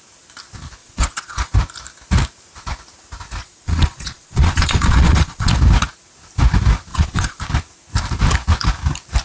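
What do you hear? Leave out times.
Close-up crunching and chewing of crisp biscuit sticks.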